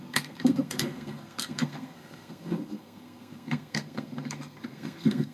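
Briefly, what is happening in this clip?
Plastic Lego bricks clicking and knocking as small pieces are handled and pressed onto a brick-built model, a dozen or so irregular sharp clicks, some with a soft thud against the tabletop.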